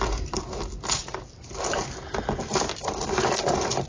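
Tangled costume-jewellery chains and glass beads being handled, giving irregular small clicks and clinks, with a sharper click about a second in.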